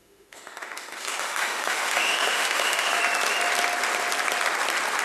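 Audience applause breaking out about half a second in, dense and steady, with a long high cheer rising out of the clapping partway through.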